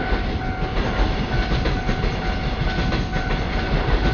普義里, Zhongli Dist., Taoyuan City - Small railway crossroads
Small railway crossroads, traffic sound, The train runs through